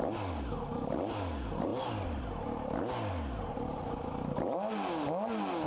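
Kawasaki Z900RS inline-four through a K-FACTORY CLR-RG+ titanium full exhaust, revved at a standstill in repeated throttle blips, each rising and falling back. They come about once a second at first, then quicker, about two a second, from a little over halfway. The exhaust note is high-pitched.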